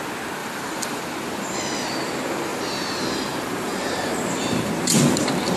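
Inline skate wheels rolling on asphalt, the rolling noise growing a little louder, with one sharp clack about four and a half seconds in.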